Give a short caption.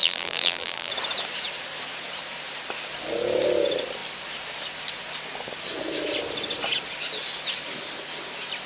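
Wild birds chirping in short high calls over a steady outdoor hiss.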